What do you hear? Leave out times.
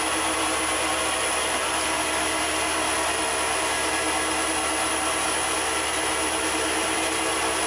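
Small Chinese mini metal lathe running steadily, its motor and spindle giving a constant hum with a high whine, while a centre drill in the tailstock is fed into the steel workpiece to spot the hole before a 19 mm drill.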